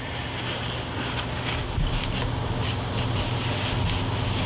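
Room air conditioner running with a steady hum, under the rustle of a paper towel being handled and smoothed flat on a cutting mat, with a thump about two seconds in.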